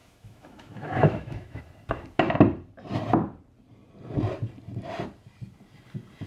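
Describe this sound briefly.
Cherry wood step stool being turned over and set down on a wooden floor: a series of wooden knocks and scrapes.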